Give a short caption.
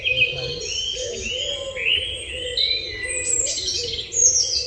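Songbirds singing.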